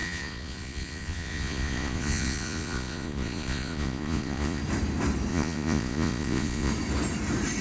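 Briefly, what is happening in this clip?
A freight train's cars rolling past at close range.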